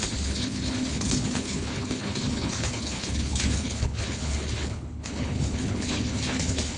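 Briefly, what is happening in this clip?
Electric arc welding on an iron roof truss.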